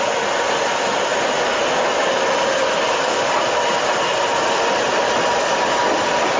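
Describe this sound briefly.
Class 234 diesel-electric locomotive running steadily as it is turned on a railway turntable.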